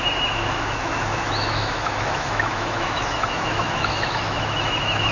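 Outdoor ambience: a steady hiss with a thin high whine, and a bird giving short rising chirps about every two and a half seconds. The sound cuts off abruptly near the end to near silence.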